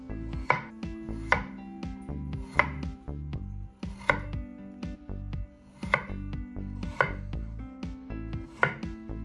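Chef's knife slicing peeled raw potatoes into thin rounds on a wooden board. There are seven sharp knocks, one to two seconds apart, where the blade goes through and strikes the board, with softer cutting clicks between them.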